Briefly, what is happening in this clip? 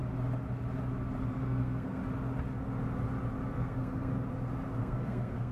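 Walkaround boat's outboard motor running at a steady cruising speed under way, a constant low drone that holds the same pitch throughout.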